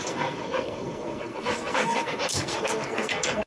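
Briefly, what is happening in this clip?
Dog panting.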